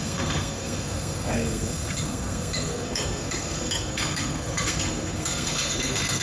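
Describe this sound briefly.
Food sizzling on a teppanyaki griddle while metal spatulas scrape and tap on the hot plate.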